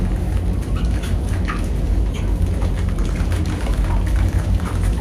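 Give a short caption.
Many rats scurrying over and around a wire-mesh cage trap, their claws making an irregular patter of small scratches and clicks on the mesh and the tiled floor, over a steady low hum.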